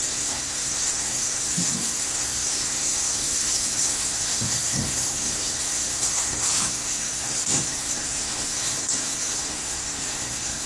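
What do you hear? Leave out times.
Chicken adobo sizzling in its sauce in a wok: a steady high hiss that slowly fades, broken by a few sharp clicks and pops.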